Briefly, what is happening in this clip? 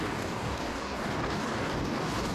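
Steady rush of wind on the microphone, with sea waves washing against the shore.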